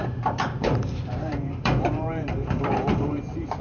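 Indistinct talk between several men, with a few sharp clicks in the first second and a louder knock a little under two seconds in.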